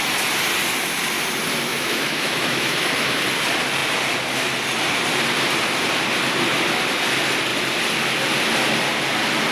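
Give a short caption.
Plastic-bottle label scraper machine running, with bottles churning inside its rotating drum: a loud, steady rushing noise.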